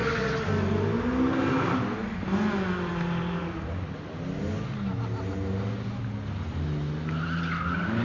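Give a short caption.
Drift cars sliding through corners: engines revving up and down again and again, with tyres squealing and screeching.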